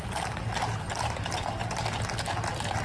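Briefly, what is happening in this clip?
Many horses' hooves clip-clopping on the paved road as mounted riders and a horse-drawn carriage pass, a dense, continuous patter of hoofbeats over a steady low rumble.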